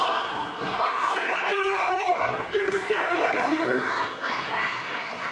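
Voices shouting in a large hall around a wrestling ring, with a few thuds of strikes and bodies hitting the ring.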